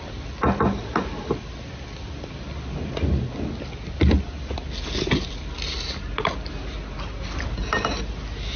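Close-up eating sounds of someone chewing fried carne de sol, with sharp mouth smacks and crunches: a quick cluster about half a second in, then single ones every second or so.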